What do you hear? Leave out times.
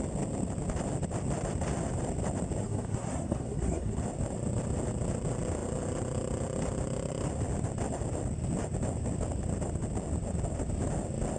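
Kawasaki ER-5's parallel-twin engine running loud and steady under way through a Delkevic Mini 8-inch (200 mm) slip-on exhaust, heard from the fuel tank.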